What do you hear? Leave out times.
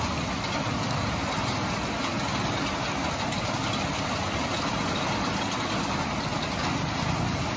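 Heavy rain falling in a steady hiss on a wet street, with passing road traffic.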